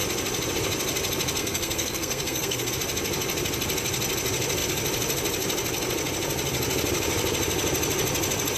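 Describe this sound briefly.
Helicopter running close by: rapid, steady beating of the rotor blades with a steady high whine over it.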